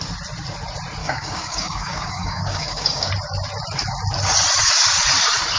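Water being poured into a hot pan of cooked-down tomatoes and onions, gushing and hissing. The hiss swells for about a second and a half near the end.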